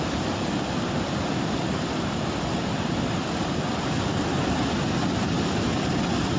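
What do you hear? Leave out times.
River rapids: muddy water rushing in white water over a rock slab.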